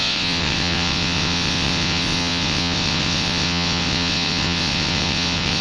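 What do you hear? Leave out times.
Belt-driven circular saw bench ripping a waru log lengthwise, its driving engine running steadily under load while the blade cuts through the wood.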